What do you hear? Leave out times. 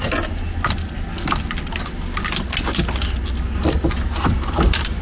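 Hand tools and loose interior parts being handled during a dash teardown.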